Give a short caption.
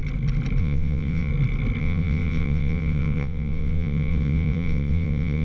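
Mountain bike rolling over a leaf-covered dirt trail, heard from a camera mounted low on the front fork: a steady rumble of tyre and wind noise with a few brief knocks from bumps.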